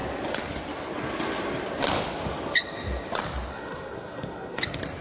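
Badminton rally: rackets striking the shuttlecock in four sharp cracks, about one and a half seconds apart, with a short squeak between two of the shots.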